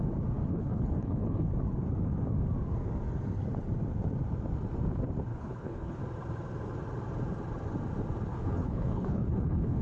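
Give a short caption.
Wind rushing over the microphone of a moving road vehicle, with the vehicle's running and tyre noise underneath.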